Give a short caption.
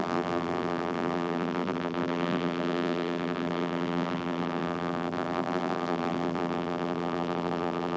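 Electric drive motors and hydraulic pump of a large RC wheel loader whirring steadily as it works its bucket arm and drives off.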